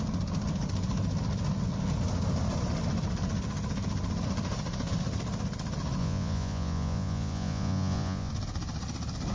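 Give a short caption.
Tractor engine running under load, driving a rear-mounted rotary mulcher that shreds banana stalks and leaves.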